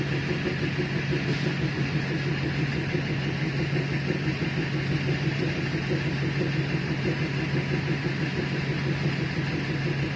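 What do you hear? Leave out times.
Diesel engine of a DEMU train idling steadily, heard from inside the driver's cab with the train stopped.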